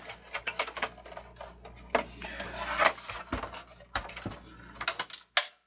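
Plastic housing panels of a Cricut Expression cutting machine clicking, knocking and scraping as they are pried apart and lifted off. The clicks come irregularly throughout, with a longer rustling scrape about two and a half seconds in.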